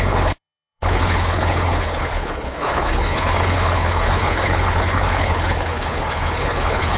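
Heavy truck running, a steady low engine and drivetrain rumble heard from underneath beside the spinning driveshaft. The sound cuts out completely for about half a second near the start.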